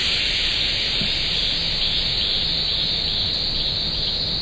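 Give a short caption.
Plasmaphone: a plasma globe played as an instrument by fingers moving on the glass, giving a shrill, dense, cicada-like electric buzzing drone. It shifts slowly.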